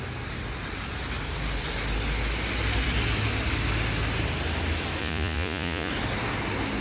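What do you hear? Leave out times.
Traffic on a rain-soaked road: a steady hiss of tyres on wet asphalt.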